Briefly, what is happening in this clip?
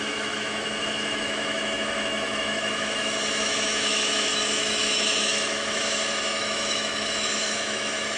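Wet lapidary grinding wheels running with a steady motor hum and a gritty hiss as a rough turquoise nugget is ground against a water-fed spinning wheel. The grinding hiss swells and eases as the stone is pressed on.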